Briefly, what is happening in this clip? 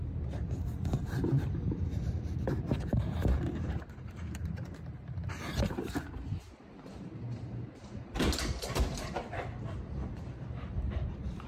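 Keeshond puppy playing and scuffling close by, with irregular knocks and several louder bursts of noise.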